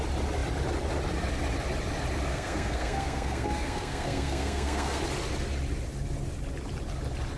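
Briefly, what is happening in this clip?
Small ocean waves breaking and washing up a sandy shore, over a steady low rumble.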